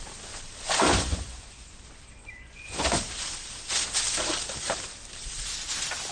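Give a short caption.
Leafy bamboo stalks and brush rustling and crashing as a long pole is pulled and swung through them, in irregular bursts.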